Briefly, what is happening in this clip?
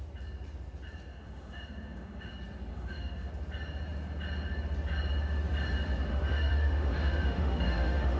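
MBTA MPI HSP46 diesel locomotive arriving at a platform, its low engine drone growing louder as it approaches and passes.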